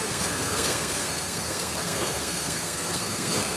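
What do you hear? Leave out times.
Steady loud running noise of industrial paper-bag making machines in a factory hall: an even hiss and hum with frequent faint clicks.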